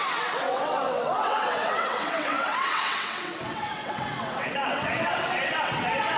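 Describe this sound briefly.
Indoor basketball game: players and people courtside shouting and calling out over the ball bouncing on the court.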